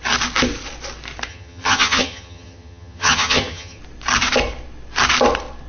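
Chef's knife slicing a red onion into thin rings on a plastic cutting board: about six separate cutting strokes, roughly one a second.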